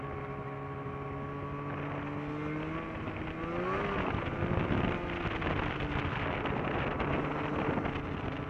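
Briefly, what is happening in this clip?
Snowmobile engine running at a steady, moderate speed.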